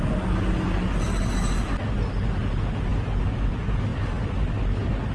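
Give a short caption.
Steady, loud noisy din of a working fish market hall.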